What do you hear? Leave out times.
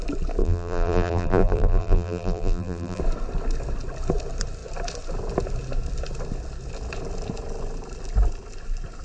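Underwater water noise picked up by a camera mounted on a speargun during a breath-hold dive: a continuous, muffled gurgling rush.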